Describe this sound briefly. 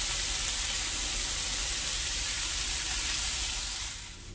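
Lamb liver strips with peppers and onion sizzling in a hot pan.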